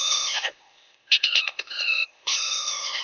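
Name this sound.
parakeet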